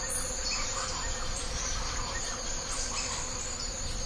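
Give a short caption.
Forest insect chorus: a steady high-pitched drone with faint chirps underneath.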